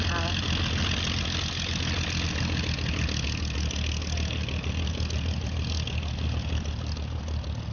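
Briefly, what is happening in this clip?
de Havilland Dragon Rapide biplane's twin six-cylinder inline engines running at low power as the aircraft taxies, a steady drone.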